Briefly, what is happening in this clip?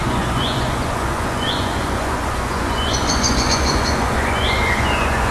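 Low steady rumble of the PKP Energetyka PS-00.M rail inspection vehicle running slowly along the track towards the listener.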